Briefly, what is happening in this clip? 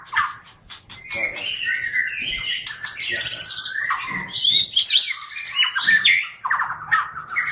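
White-rumped shama of the Medan strain singing a long, varied run of whistled phrases and fast chattering trills.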